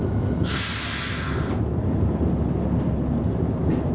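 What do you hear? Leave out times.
Talbot railcar T44 running along the track, heard from inside the cab: a steady low rumble of engine and wheels.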